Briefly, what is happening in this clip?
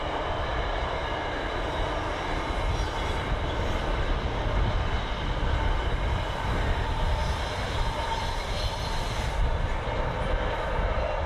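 Double-stacked container wagons of a long intermodal freight train rolling steadily past: a continuous rumble of steel wheels on rail with steady high ringing tones from the wheels.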